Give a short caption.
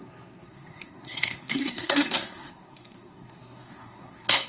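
Metal cookware being handled: a pressure cooker pot knocked and set down on the counter.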